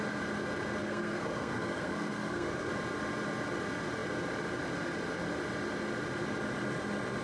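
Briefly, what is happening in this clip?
Steady drone of machinery in a plastic pipe factory, a low hum with a high whine over it.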